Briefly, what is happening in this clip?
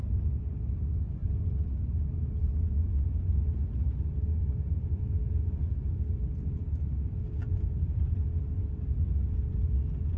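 Cabin noise inside an Airbus A350-900 airliner: a steady, deep rumble from its engines and airflow, with a faint steady hum above it.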